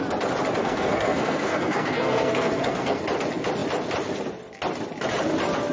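Sustained, rapid automatic gunfire, loud and densely packed, with a brief lull a little over four seconds in before it resumes.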